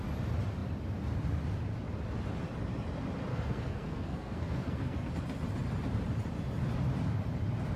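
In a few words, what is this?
freight train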